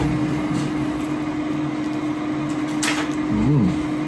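Steady hum of a Ninja air fryer running on the counter. About three seconds in comes a single short crackle, followed by a brief low 'mm' from the man eating a fried chicken wing.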